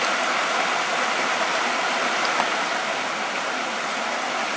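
Steady rush of a shallow river running over stones.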